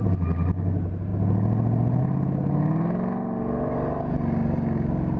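Car engine accelerating hard through an autocross course: the pitch dips briefly about half a second in, then climbs steadily for a few seconds and holds high.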